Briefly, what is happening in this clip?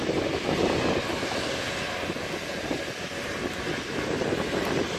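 Claas Xerion tractor's diesel engine running steadily under load while pulling a Köckerling cultivator through the soil.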